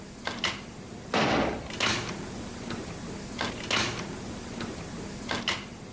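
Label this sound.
VHS cassette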